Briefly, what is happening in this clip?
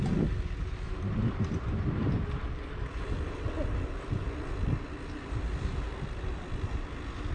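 Low, uneven rumble of wind and road noise while riding a bicycle, swelling and easing throughout.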